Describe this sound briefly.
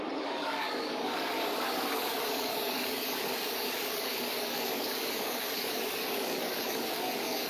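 A pack of NASCAR Camping World Truck Series trucks racing past, their V8 engines running hard, with the engine pitch rising and falling as trucks go by.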